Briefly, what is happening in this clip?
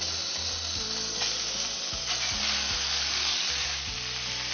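Pork belly pieces sizzling loudly as they fry in their own rendered fat in a pot, with no oil added.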